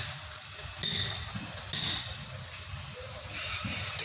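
Three sharp metallic clinks about a second apart, each with a short ring: hand tools striking the steel of a gearbox being taken apart, followed by quieter scraping and shuffling of tools.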